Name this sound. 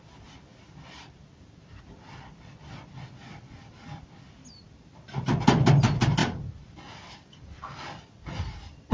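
scraping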